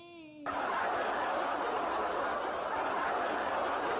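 A drawn-out, wavering vocal cry that breaks off about half a second in, followed by loud, sustained crowd laughter with chatter.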